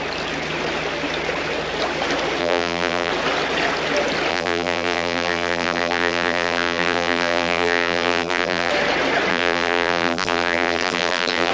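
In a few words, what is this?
river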